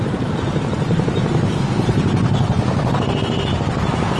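A motor vehicle engine passing close by in street traffic, with a fast, even puttering that is loudest about two seconds in and then fades. A faint high steady tone starts near the end.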